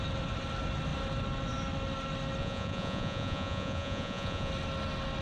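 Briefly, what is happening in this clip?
Docked roll-on/roll-off ferry's engines and generators running steadily: a low rumble with a steady hum over it.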